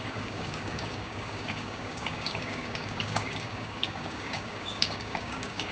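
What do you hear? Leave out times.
Thick curry gravy simmering in a kadhai on a low gas flame, with scattered small pops and ticks over a low steady hum.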